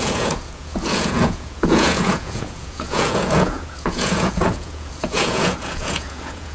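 Putty knife scraping old scenery up off a homosote board: a series of short rasping scrapes, about one every half second to second, trailing off near the end.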